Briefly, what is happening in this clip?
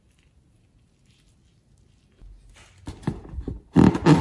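Thick, wet slime ingredients gushing from a cut balloon into a glass bowl and being stirred, heard as wet squelching in separate bursts with quiet gaps between them.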